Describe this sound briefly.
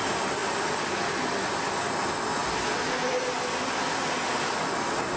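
Large flatbed UV printer running while it prints: a steady, even machine noise with the print carriage and its UV curing lamp moving over the bed, and a faint short tone now and then.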